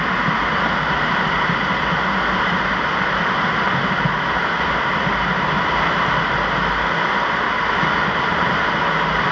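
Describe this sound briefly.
Air rushing past a Zugvogel 3a glider during its launch.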